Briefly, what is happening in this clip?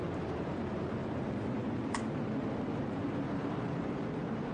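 Atlas V rocket launching Boeing's Starliner: a steady low rumble of its engines in flight.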